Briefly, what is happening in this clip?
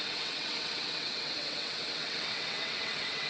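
9 kW HSD spindle on a CNC router whining at speed as it mills polystyrene foam, with the hiss of the cut.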